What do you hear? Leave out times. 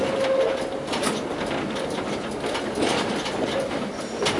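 Tatra T6A5 tram running along its track, heard from the driver's cab: a steady rumble of wheels on rails with a few sharp clicks and clacks.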